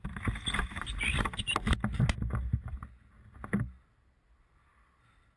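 Close rubbing and knocking on a helmet-mounted camera, a dense run of handling noise that stops about four seconds in.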